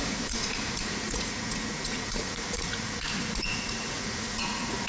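Onions frying in hot oil in a steel pot, crackling and spitting faintly as minced garlic is tipped in: light, irregular ticks.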